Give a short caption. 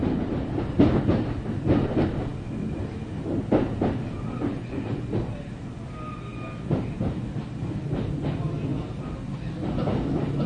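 Kintetsu 9030-series electric train running, heard from inside the car: its wheels clack irregularly over rail joints and points over a steady rumble.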